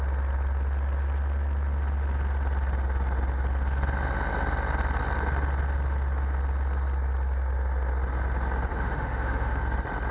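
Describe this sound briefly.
Paramotor engine and propeller running steadily in flight, a loud continuous low drone.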